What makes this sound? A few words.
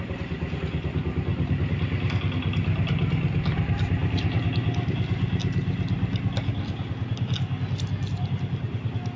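engine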